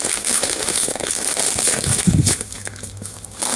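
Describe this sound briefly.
Someone eating crispy chips: irregular crunching and crackling bites and chewing.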